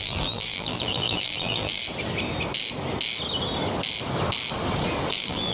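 Corncrake calling: a harsh, rasping double "crex-crex", two notes about half a second apart, repeated five times about every 1.3 seconds.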